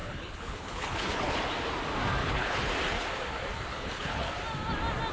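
Small ocean waves washing onto the sand with wind buffeting the microphone, and faint voices in the background.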